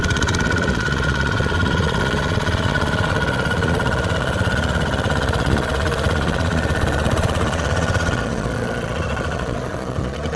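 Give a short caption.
Two-wheel walking tractor's single-cylinder diesel engine running under load while pulling a loaded trailer through deep mud.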